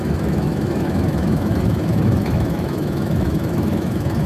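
Steady low rumble aboard a spinning teacup-style children's locomotive ride in motion, with no clear tones or distinct knocks.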